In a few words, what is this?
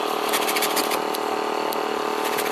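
engine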